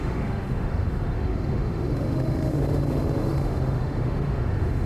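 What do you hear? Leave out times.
Steady street traffic of motorbikes and cars running close by.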